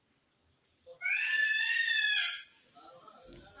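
A child's loud, shrill, high-pitched shriek, held with a slight waver for about a second and a half, starting about a second in.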